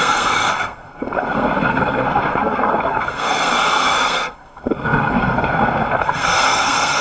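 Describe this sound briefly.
Scuba diver breathing underwater through a regulator.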